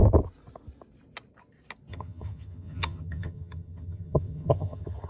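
Plastic air filter box and its spring clips on a Honda CR-V being worked by hand: a low thump at the start, then scattered small clicks and rattles, and a sharp snap near the end as the last clip latches.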